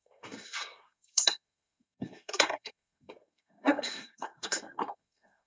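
Scattered clicks, knocks and brief rustles of kitchen containers and utensils being handled, in short separate bursts with dead silence between them, as video-call audio cuts out between sounds.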